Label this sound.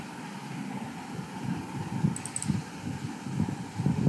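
computer mouse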